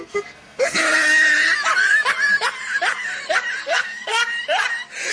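Laughter: after a brief wavering held voice at the start, a long run of short rising laughs follows, about two a second, from about half a second in until shortly before the end.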